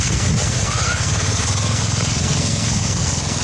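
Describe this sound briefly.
Low, steady rumble of a motor vehicle's engine, likely a motorbike, running close by.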